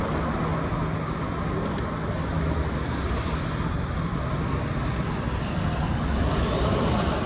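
Gusty wind buffeting the microphone with a deep, steady rumble, over the rush of wind through the trees; it swells slightly about six and a half seconds in.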